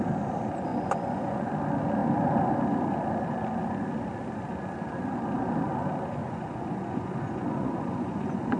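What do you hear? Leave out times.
Steady background rumble of a running engine, gently swelling and fading.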